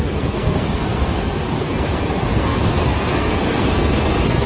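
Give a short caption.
Rough sea surf.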